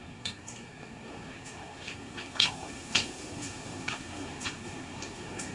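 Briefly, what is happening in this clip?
Close-up eating sounds of someone chewing saucy barbecue pork ribs: irregular wet mouth smacks and clicks, about a dozen.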